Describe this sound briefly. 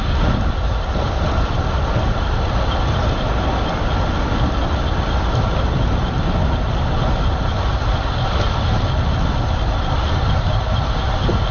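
Steady wind and road rumble on a bike-mounted action camera's microphone while cycling.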